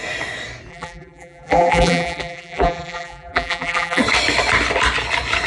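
A few sharp knocks against a plastic bowl, then a spoon stirring and scraping a thick lotion-and-shampoo mixture in the bowl, starting about three and a half seconds in.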